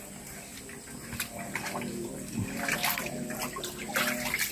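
Muddy water sloshing and splashing as a man gropes with his arms through the mud of a drained stream pool, feeling by hand for snakehead and catfish. The splashes come now and then, louder and closer together near the end.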